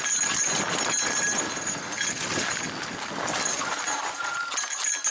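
Mountain bike clattering and rattling over a rough, leaf-strewn dirt trail, with its suspension left locked out, tyres crunching through dry leaves. The rattle eases after about four seconds as the bike slows.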